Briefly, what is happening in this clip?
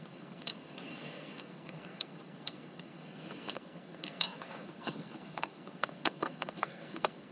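Clicks and knocks of an airsoft Sten gun's stock and receiver parts being worked loose and pulled off by hand.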